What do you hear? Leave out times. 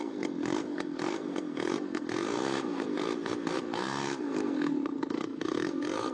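Mini quad's small air-cooled single-cylinder engine kick-started, catching almost at once.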